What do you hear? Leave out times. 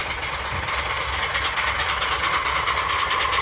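Ride-on miniature Hudson and Northern locomotives hauling a freight train past on the track.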